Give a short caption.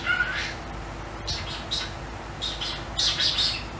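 Cockatiel vocalizing.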